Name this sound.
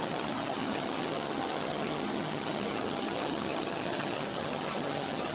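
stream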